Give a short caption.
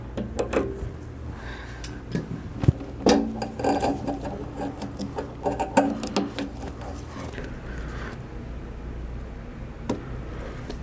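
Pliers and gloved hands working the fuel hoses and fuel-pump connector under a Suzuki GSX-R600's propped-up fuel tank: irregular clicks, knocks and rubbing of plastic and metal.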